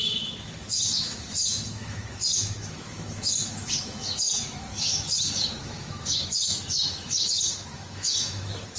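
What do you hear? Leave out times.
A flock of feral pigeons feeding on the ground, with wings fluttering and birds chirping in quick, irregular bursts.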